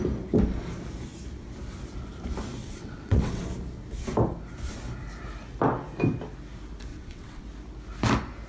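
Wooden rolling pin working bread dough on a wooden tabletop: low rolling rumbles broken by about six sharp wooden knocks.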